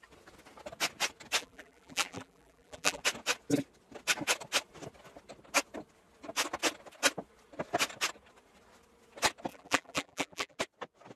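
Wooden boards clattering and knocking as they are handled and set down: a run of sharp knocks and clicks in irregular clusters.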